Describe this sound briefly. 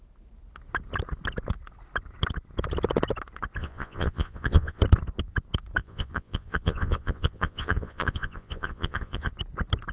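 A terrier's rapid, rhythmic panting and body movement, picked up at very close range by a camera strapped to its back, with rubbing and knocking from the mount.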